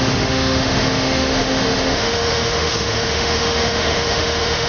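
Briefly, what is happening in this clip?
Diesel engine of a compact track loader running steadily while its hydraulics raise and lower a pickup broom attachment.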